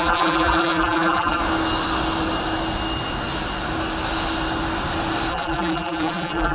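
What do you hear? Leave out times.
Jet aircraft engines running steadily at idle on the ramp: a continuous rushing roar with a steady low hum and several high whining tones held throughout, swelling slightly now and then.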